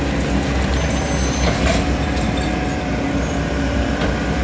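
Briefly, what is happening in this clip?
Diesel engines of a Cat wheel loader and a rear-loader garbage truck running.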